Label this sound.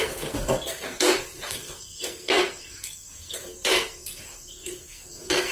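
leak detector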